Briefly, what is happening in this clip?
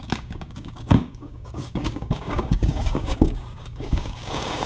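Cardboard shipping boxes being torn open and rummaged through, with plastic wrapping crinkling and sharp knocks of boxes and parts being handled now and then.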